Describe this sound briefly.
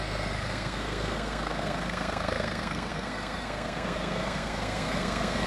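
ADAC Eurocopter rescue helicopter flying low overhead.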